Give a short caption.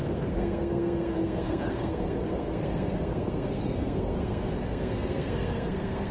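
Freight train rolling past, its cars' wheels running loud and steady on the rails.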